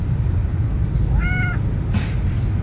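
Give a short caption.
Kitten meowing.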